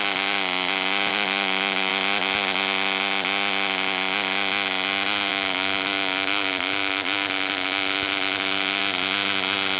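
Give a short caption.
ETA 1.5 cc prototype model diesel engine, a small two-stroke, running on a test stand with its propeller turning, on its very first test run: a steady, high-pitched buzz.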